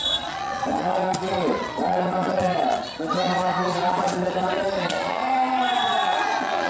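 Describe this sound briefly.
Crowd of spectators around an outdoor volleyball court, many voices talking and shouting over one another.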